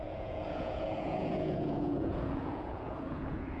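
A truck passing on the road. Its engine and tyre noise swells to a peak about halfway through and drops in pitch as it goes by, over steady wind rumble on the bike-mounted microphone.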